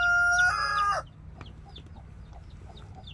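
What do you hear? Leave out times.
Baby chicks peeping over and over in short, high chirps.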